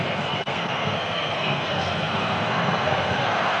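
Stadium crowd noise: the steady din of a large football crowd during a penalty kick. It grows a little louder near the end as the penalty goes in.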